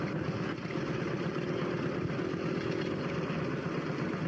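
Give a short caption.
Vintage motorcycle engines running, a steady dense engine noise on an old camcorder soundtrack.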